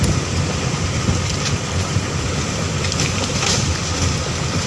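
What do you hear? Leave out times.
Vehicle driving along a dirt forest track, its engine running under steady wind noise on the microphone, with a few knocks from the bumpy ground.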